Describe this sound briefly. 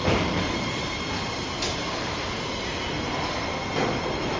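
Car assembly-line machinery: a steady mechanical rumble and hum.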